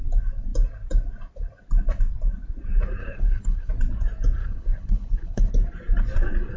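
A pen stylus tapping and scratching on a drawing tablet during handwriting: a run of quick, irregular clicks.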